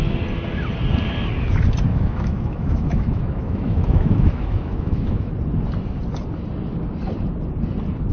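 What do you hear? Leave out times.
Wind buffeting the microphone on a boat, a low rumble throughout.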